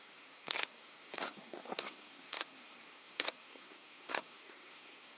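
MIG welder laying a row of short tack welds along the edge of a steel sheet: about eight brief bursts of arc noise, spaced roughly half a second to a second apart, with a longer pause before the last one near the end.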